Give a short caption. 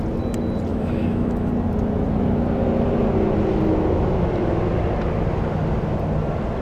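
Steady low rumble of wind buffeting the camera microphone on an open boat, with a faint droning hum under it and a few scattered clicks.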